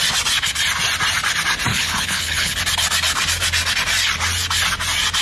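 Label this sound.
hoof scrubbing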